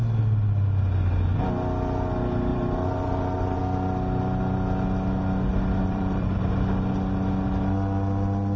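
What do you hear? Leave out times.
Race car engine heard from inside the cockpit, pulling hard with the pitch climbing slowly through long stretches.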